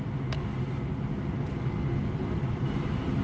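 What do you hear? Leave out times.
Electric locomotive hauling a container freight train, its steady low hum growing louder as it approaches.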